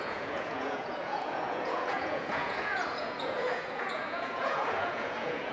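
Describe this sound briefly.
Live gym sound from a basketball game: crowd chatter filling a large hall with a basketball dribbling on the hardwood. The background level changes abruptly a few times.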